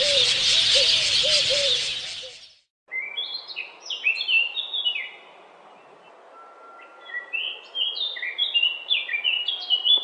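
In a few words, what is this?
birds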